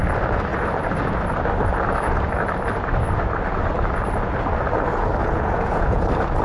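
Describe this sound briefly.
Steady rushing of wind on the microphone and tyre noise from a bicycle being ridden.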